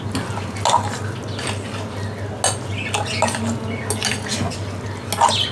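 A metal spoon stirring semolina and sour yogurt in a glass bowl, scraping and clinking against the glass at an uneven pace. A few sharper clinks stand out, the loudest near two and a half seconds in.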